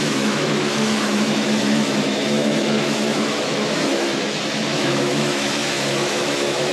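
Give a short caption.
Stihl pressure washer running steadily, its motor and pump humming under load while the water jet hisses against a slatted pig-pen floor.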